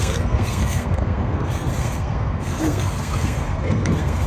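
Steady low rumble of wind and water noise around a small boat, with faint voices a few seconds in.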